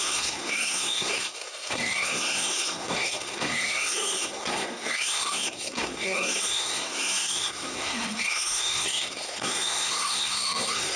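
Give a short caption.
Electric radio-controlled race truck's motor and drivetrain whining, heard onboard: the pitch sweeps up sharply with each burst of throttle and drops away again, over and over. Frequent clicks and knocks from the chassis come through as it bumps and lands.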